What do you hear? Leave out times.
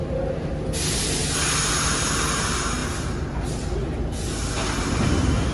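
A New York City subway train standing at the platform, its air system letting out bursts of hiss.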